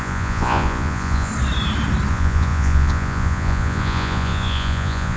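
Steady outdoor creek-side background noise with a low rumble, and a few faint short high chirps from birds.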